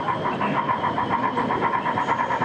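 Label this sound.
model train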